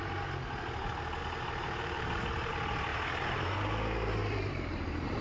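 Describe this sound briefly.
2001 Dodge Ram's Cummins turbo-diesel inline-six running at a steady idle.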